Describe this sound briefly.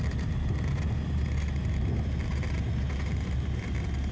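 Cessna 208 Caravan's PT6A turboprop engine and propeller heard from inside the cabin while the aircraft moves on the ground: a steady low drone with a high turbine whine.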